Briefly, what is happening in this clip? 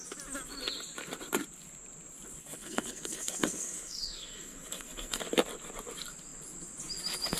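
Insects buzzing steadily at a high pitch.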